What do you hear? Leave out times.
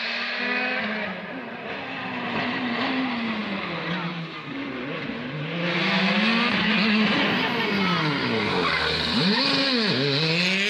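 Rally car engine revving hard at speed.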